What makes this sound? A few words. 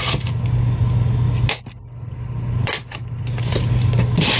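foam packaging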